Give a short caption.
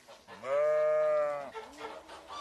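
Four drawn-out, goat-like bleating calls from a farm animal.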